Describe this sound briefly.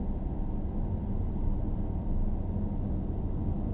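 Car driving in city traffic, heard from inside the cabin: a steady low engine and road rumble.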